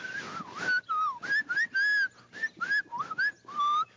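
A person whistling a quick, lively tune of short notes that slide up and down in pitch. The whistling begins after a breathy hiss.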